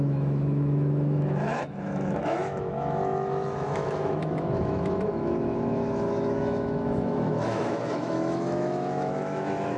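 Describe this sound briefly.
Sports car engine under hard acceleration through the gears, heard from inside the cabin: the engine note climbs steadily, drops back at each upshift and climbs again, several times.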